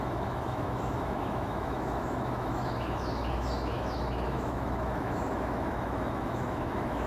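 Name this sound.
songbird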